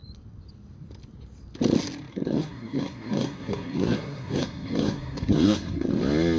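Small Kawasaki dirt bike engine kickstarted: it catches with a sudden burst about one and a half seconds in, revs up and down about twice a second, then settles into a steady, slightly wavering idle near the end.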